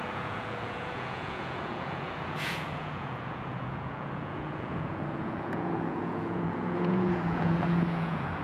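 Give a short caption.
Street traffic passing below.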